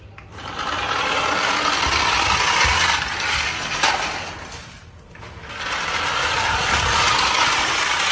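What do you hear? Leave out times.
Toy remote-control car's small electric motor and plastic gears whirring as its wheels roll on concrete. It comes in spurts.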